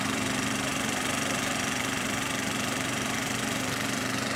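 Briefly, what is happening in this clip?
An engine idling steadily, a low hum with a constant tone.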